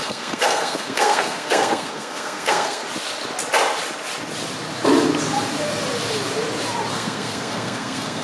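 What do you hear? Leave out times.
Hand lever blade cutter chopping bundles of paper firecracker tubes.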